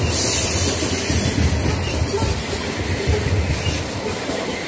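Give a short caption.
Freight train of covered hopper wagons passing close by: steel wheels rolling on the rails with a low, uneven rumble and a steady high hiss.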